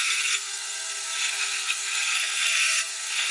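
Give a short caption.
Small wood lathe running while a hand-held turning chisel cuts a spinning celery wood pen blank, giving a steady hissing scrape.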